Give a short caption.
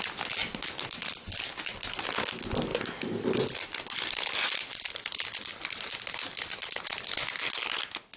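Crinkling and tearing of a foil Yu-Gi-Oh booster pack wrapper as it is opened and handled along with the cards: a dense run of crackles.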